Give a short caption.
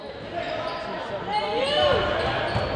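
Indoor basketball game: spectators talking and a basketball bouncing on the court, echoing in a large gym.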